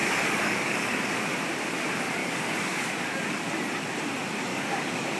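Ocean surf washing and breaking below the pier, a steady rush of water noise that is a little louder at the start.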